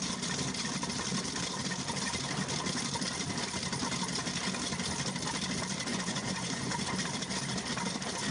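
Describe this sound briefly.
Brokk demolition machine's hydraulic tool breaking up the refractory lining of a blast furnace trough, a loud, steady, continuous machine noise with a constant hum underneath.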